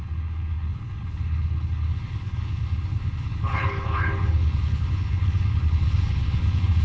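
Approaching freight train led by BNSF GE diesel locomotives, its engines rumbling low and growing louder as it nears. Just under three and a half seconds in, the locomotive horn sounds one short blast of about a second.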